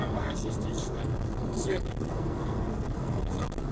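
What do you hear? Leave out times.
Steady loud road and wind rumble of a car at motorway speed, heard inside the cabin, with scattered small clicks and knocks.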